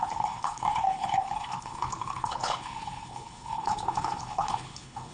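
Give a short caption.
Thick sweetened mango pulp pouring in a thin stream from a tin into a glass measuring jug.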